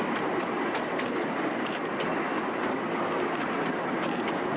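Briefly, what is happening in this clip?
Steady rumble and rattle of a miniature passenger car's wheels rolling along the track, heard from on board.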